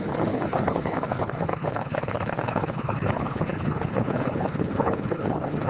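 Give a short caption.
A vehicle running steadily on the move, its engine noise mixed with wind buffeting the microphone.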